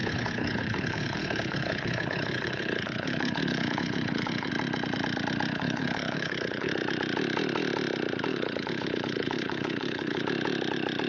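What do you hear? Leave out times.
Stihl 048 Magnum two-stroke chainsaw running at full throttle under load, cutting through a large log.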